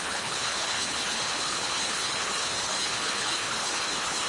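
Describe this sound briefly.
ABLE pressure-fed liquid-oxygen and Jet A-1 rocket engine firing at full flow.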